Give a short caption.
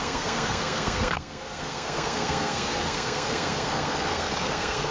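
Floor buffer running with a sanding screen, abrading the dried first coat of polyurethane on a red oak floor before recoating.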